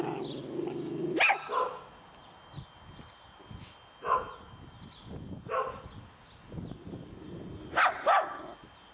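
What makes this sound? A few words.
dog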